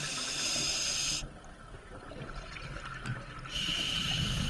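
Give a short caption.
Scuba diver breathing through a regulator underwater.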